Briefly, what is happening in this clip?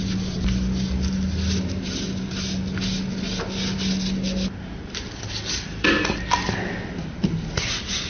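Gloved hand rubbing a riveted wooden cleaver handle in quick, even back-and-forth strokes, with a few sharp knocks of the handle on the work surface.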